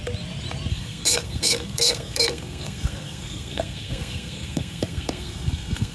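Four quick hissing squirts from a hand-pump spray bottle, spraying alcohol into the chamber of a homemade alcohol gun, followed a couple of seconds later by three sharp clicks.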